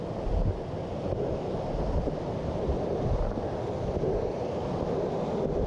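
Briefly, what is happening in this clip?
Steady rushing of a mountain creek running beside the trail, mixed with wind buffeting the camera microphone in irregular low gusts.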